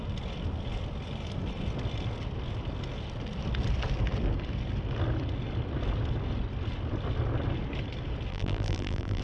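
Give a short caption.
Wind buffeting the microphone of a camera riding on a moving bicycle, with rumble from the tyres on asphalt.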